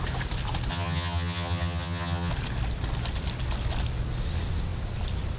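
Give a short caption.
A hand splashing and groping in the shallow water of a narrow paddy-field irrigation ditch.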